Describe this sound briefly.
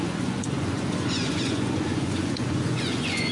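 Outdoor ambience.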